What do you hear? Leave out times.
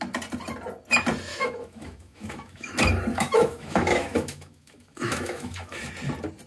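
Large screwdriver levering and scraping under a stiff return-pipe connection at the base of a Worcester Bosch boiler heat exchanger, prying it loose. It comes in irregular bursts of scraping and knocking with short pauses between them.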